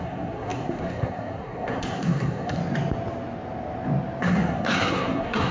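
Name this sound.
glazing bead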